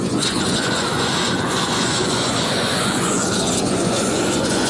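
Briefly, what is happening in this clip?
Propane roofing torch burning at full flame with a steady, even rush, melting the underside of a torch-down modified-bitumen roll so it bonds to the roof as it is unrolled.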